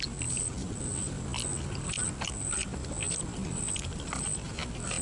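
A person chewing grilled catfish and sticky rice, with irregular mouth clicks, over a high thin chirp repeating about twice a second.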